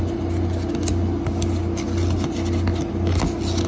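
Baseball cards faintly scraping and sliding against each other as a stack is shuffled by hand, with small clicks and one sharper click about three and a half seconds in, over a steady low hum.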